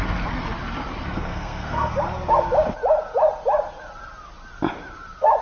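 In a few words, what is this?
dog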